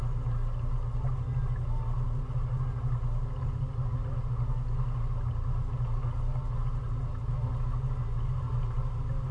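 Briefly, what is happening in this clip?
A 20 hp outboard motor on a small Dawncraft Dandy cruiser running steadily under way: a constant low rumble that does not change in pitch or level.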